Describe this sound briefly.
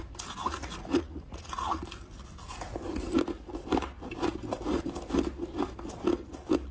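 Shaved and crushed ice being chewed in the mouth: a rapid, continuous crunching.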